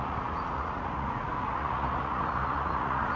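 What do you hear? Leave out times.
Steam locomotive approaching from a distance, its working heard as a steady rushing that grows a little louder.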